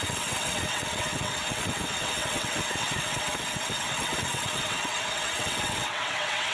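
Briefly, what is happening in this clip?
Sawmill band saw cutting lengthwise through a dry, very hard bengkirai (yellow balau) log: a steady whine with several high tones over the grinding of the blade in the wood.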